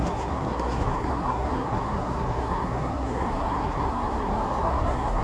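Steady, even hum of distant city traffic, with a few faint, short, high bird chirps scattered through it.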